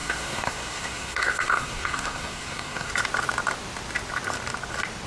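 Small crackles and clicks of hands working pieces of 3M VHB double-sided tape and its red plastic liner onto a small plastic cable entry box, in three short flurries.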